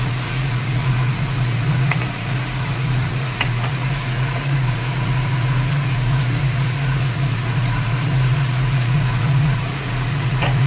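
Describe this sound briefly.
A steady low hum, the loudest sound, over faint sizzling of gujiyas deep-frying in oil, with a few light clicks of a slotted metal spoon against the kadhai.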